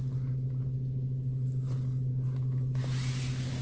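Steady low hum of a car engine idling, heard from inside the cabin. About three seconds in, a hissing, rustling noise joins it.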